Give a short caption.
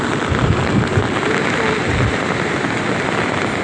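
Steady rain pattering on floodwater, with many small drop ticks.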